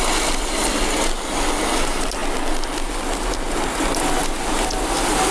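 Car driving slowly on a narrow, rough road, heard from inside the cabin: steady engine and tyre noise with a few faint ticks.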